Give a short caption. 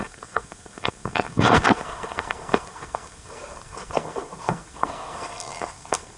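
Close, crackling rustles and scattered clicks and taps from hands handling the painting materials.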